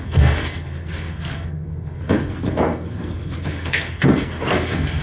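Packed parts being handled inside a plywood shipping crate: a sharp wooden knock about half a second in and a softer one near the end, between scattered rustles of plastic wrapping and foam packing.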